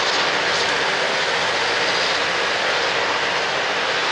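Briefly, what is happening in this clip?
Loram RG314 rail grinder train passing close by, its grinding cars working the rail.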